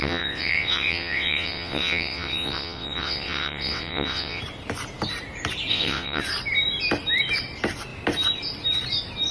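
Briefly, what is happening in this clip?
Songbirds chirping and whistling, a stock bird-chirp soundtrack.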